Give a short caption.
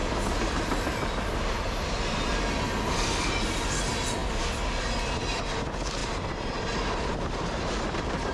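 Freight train of flatcars loaded with open-top containers rolling past at close range: the steady, loud noise of the cars' wheels on the rails.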